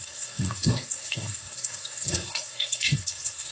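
Bananas deep-frying in a wok of hot oil: the oil sizzles and crackles with irregular small pops.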